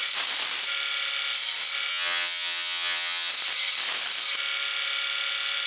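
Belt grinder running while the flat of a large curved steel blade is ground against its abrasive belt: a steady motor hum under a hiss that swells with each of several passes of the blade. Near the end it cuts to a lower, duller rumble.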